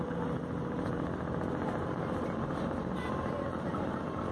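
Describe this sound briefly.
A vehicle ferry's engine running, a loud, even drone that holds steady throughout.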